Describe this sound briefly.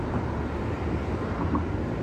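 Long intermodal container freight train rolling past on the rails.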